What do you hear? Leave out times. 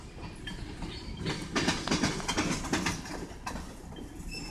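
Freight train of tank cars and boxcars rolling past, its wheels clacking and knocking over the rail joints.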